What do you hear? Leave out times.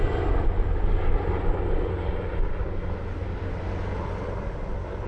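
Offshore helicopter in flight.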